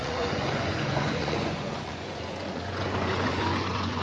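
Muddy floodwater from an overflowing river rushing across a road in a steady, even rush of water.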